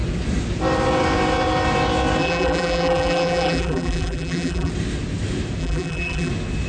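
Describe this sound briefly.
Passing freight train's loaded hopper cars rumbling steadily over the rails.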